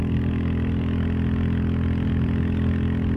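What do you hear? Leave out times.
Royal Enfield Classic 350's single-cylinder engine and exhaust running under way at cruising speed.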